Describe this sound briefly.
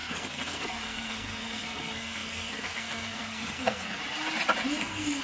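A 3D printer's stepper motors running steadily, with short whirs that slide up and down in pitch as the printer moves.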